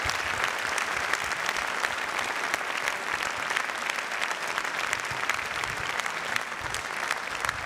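Large audience applauding, dense and sustained clapping that neither pauses nor swells.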